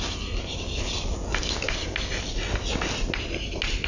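Chalk writing on a blackboard: an irregular string of short taps and scrapes as the letters are written.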